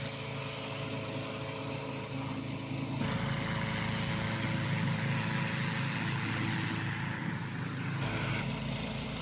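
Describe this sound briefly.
Petrol engine of a remote-controlled tracked mower running steadily as the machine pushes snow with its front blade, growing louder at times. A rougher scraping hiss of snow against the blade comes and goes.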